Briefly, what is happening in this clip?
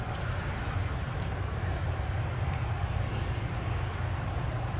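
Steady high-pitched trill of night insects in chorus, over a low steady rumble, with a couple of faint ticks.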